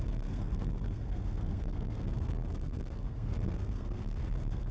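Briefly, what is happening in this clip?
A vehicle driving on a dirt road, heard from inside the cabin.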